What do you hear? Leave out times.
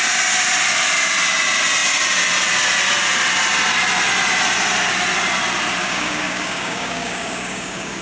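A Shelby GT500's drivetrain and rear tyres spinning down on chassis dyno rollers after a full-throttle pull: a loud whirring whine that falls slowly in pitch and fades away.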